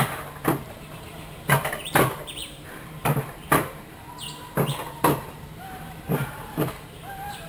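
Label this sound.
bobsled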